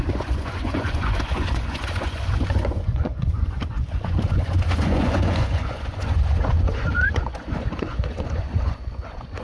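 Dogs wading and splashing in shallow lake water at the shore, under a ragged low rumble of wind on the microphone. A short rising chirp comes about seven seconds in.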